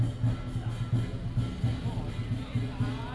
Ln., Beixin Rd., Tamsui Dist. - temple fair
temple fair, Fireworks and firecrackers